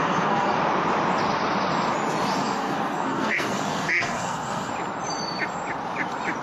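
Ducks quacking on the water: two loud quacks about halfway through, then a run of fainter calls, over a steady hiss. A few short high bird whistles come in between.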